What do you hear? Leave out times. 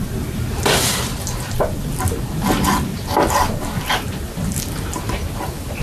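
A knife cutting raw meat on a wooden cutting board.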